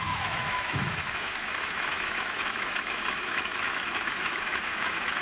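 Large theatre audience applauding steadily: dense, even clapping.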